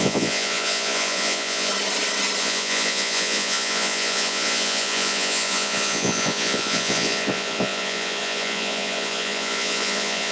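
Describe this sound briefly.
Bandsaw running steadily with a constant hum while its blade cuts a curve through a wooden board.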